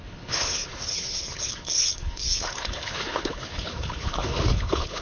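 Water splashing in several short bursts, as a hooked white bass thrashes at the surface while being landed. The splashes give way to lighter sloshing and small ticks about halfway through.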